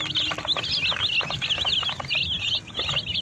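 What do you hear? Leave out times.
A flock of baby chicks peeping without pause, many high, short cheeps overlapping.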